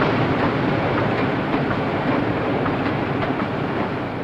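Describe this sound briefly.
Factory machinery.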